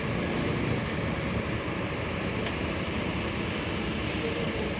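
Steady outdoor background noise: a low rumble with a hiss above it, no distinct events.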